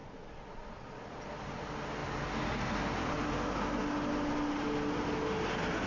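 Rumble and rush of a moving train, growing steadily louder over a few seconds, with a low steady hum underneath.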